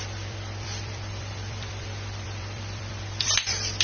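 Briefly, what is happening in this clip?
Insta360 carbon-fibre-look invisible selfie stick handled in the hands, its knurled locking collars and sections twisted: short scratchy, clicking handling noises in several bursts, over a steady low hum and hiss.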